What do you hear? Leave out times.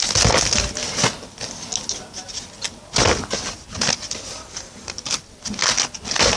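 Plastic packaging and card folders rustling and crinkling in irregular bursts as school stationery is handled and shuffled, with a few sharper knocks in between.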